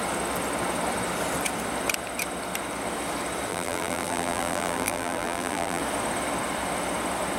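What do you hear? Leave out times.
Diesel locomotive engine running steadily.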